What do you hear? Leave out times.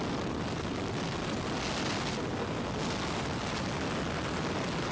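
Freefall wind rushing hard and steadily over a skydiving camera's microphone.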